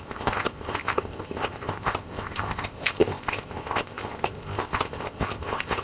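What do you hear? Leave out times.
Close-miked chewing of pork and kimchi stew: a dense, continuous run of small wet mouth clicks and smacks, with a few sharper clicks in between.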